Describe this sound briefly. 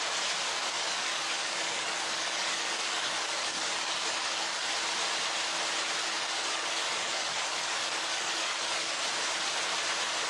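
Wheel loader and yard machinery running: a loud, steady rush of noise with a constant hum underneath.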